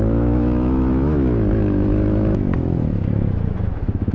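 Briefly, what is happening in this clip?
Off-road motorcycle engine under way on a dirt trail, revving up and easing off several times so its pitch rises and falls.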